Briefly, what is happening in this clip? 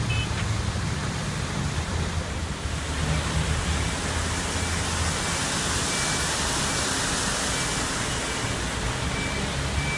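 A mobile crane's diesel engine running with a low rumble under a steady rushing noise as it holds a steel footbridge.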